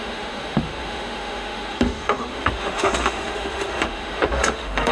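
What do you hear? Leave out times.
Knocks, clicks and rattles of a Volkswagen Westfalia camper's removable table being unhooked, lifted and set into its mount over the couch. A few separate knocks come first.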